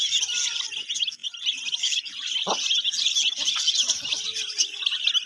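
A brood of young chicks peeping continuously, many rapid high cheeps overlapping, with one short lower sound about two and a half seconds in.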